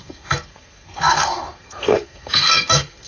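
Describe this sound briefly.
Steel spoon clinking and scraping against a stainless steel bowl of thukpa noodle soup, in an irregular run of short clinks, mixed with the sounds of spoonfuls being eaten.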